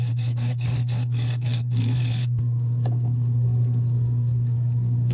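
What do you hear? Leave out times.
Nova 3000 wood lathe running with a steady hum while a turning tool hollows the inside of a spinning acacia bowl, the cut scraping and crackling.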